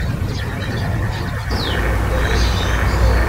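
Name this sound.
bird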